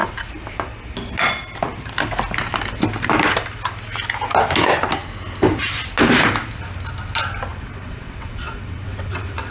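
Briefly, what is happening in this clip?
A screwdriver and loose screws clicking and clattering against the plastic air cleaner housing and metal parts of a Briggs & Stratton engine as the screws are backed out and the housing is lifted off.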